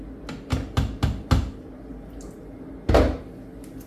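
Electric pressure cooker's metal lid being lifted off: a quick run of light clicks and knocks, then one louder clunk a little after three seconds as the lid is put down.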